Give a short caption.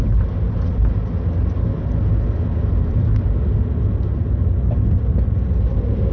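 A car driving, heard from inside the cabin: a steady low rumble of engine and tyre noise, with a few brief knocks.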